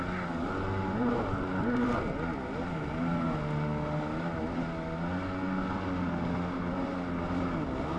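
Stand-up jet ski engine running hard under way, its pitch rising and falling as the throttle is worked, with a steady hiss of water spray from the hull and jet.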